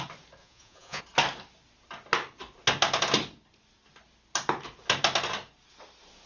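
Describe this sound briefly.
Chiropractic adjusting table clunking under quick hand thrusts on the lower back. The sharp knocks come in several short clusters.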